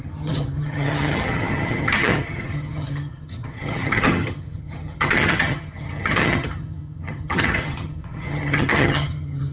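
Pocket door being slid along its overhead aluminium track, the hanger wheels rolling, with a string of knocks and clunks about every second or two as the door is moved and meets the newly adjusted stop and holding clip.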